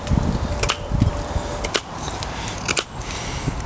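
Fixed-blade knife shaving the end of a wooden peg braced on a chopping block: downward push cuts through the wood, each stroke ending in a sharp click about once a second.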